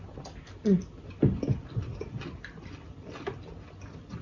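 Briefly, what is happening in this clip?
Close-miked mouth sounds of people eating noodles: chewing and smacking, with scattered sharp clicks of chopsticks and spoons and a few brief hums.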